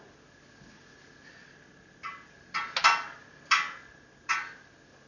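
About five short metallic clanks and rattles spread through the second half: an oven door and a metal loaf tin being handled as baked bread is taken out of the oven.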